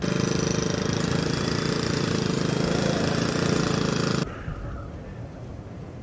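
Jackhammer hammering rapidly for about four seconds, cutting in and out abruptly, with a faint steady street background before and after.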